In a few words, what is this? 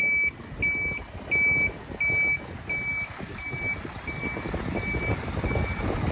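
truck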